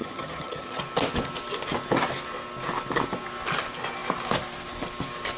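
Scissors snipping through packing tape on a cardboard box, then the cardboard flaps being pulled open and folded back: irregular small clicks, scrapes and rustles.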